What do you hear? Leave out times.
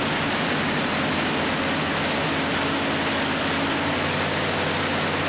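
427 cubic-inch Windsor-based small-block Ford V8 running steadily on an engine dyno under load for an acceleration-from-cruise test.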